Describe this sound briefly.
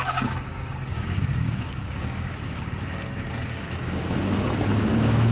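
A boat's outboard motor running steadily under way.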